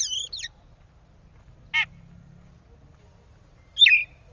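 Oriental magpie-robin calling in short bursts. A quick run of high, wavering whistled notes comes at the start, then a single sharp note about two seconds in, and another brief run of falling notes near the end.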